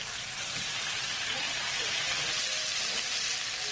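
Two steaks sizzling as they pan-sear in butter and garlic in a nonstick frying pan: a steady, even hiss of frying fat.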